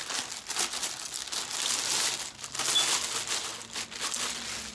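Clear plastic bag crinkling in irregular crackles as it is handled and pulled off a new shoe.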